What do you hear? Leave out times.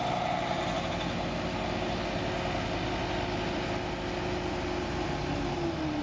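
Caterpillar compact track loader's diesel engine running.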